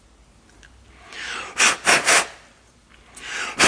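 A person drawing a quick breath and then blowing three short, sharp puffs of air, done twice, to blow the tracks of a linear-bearing carriage part dry and clear out leftover gunk.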